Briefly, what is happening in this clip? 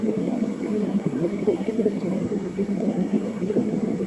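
Steady low rumble and whir of aquarium aeration, air bubbling through sponge filters in fish tanks, with a faint steady high whine above it.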